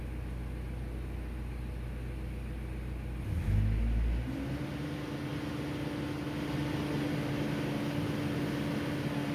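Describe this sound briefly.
Cat 307C excavator's diesel engine and hydraulic pumps.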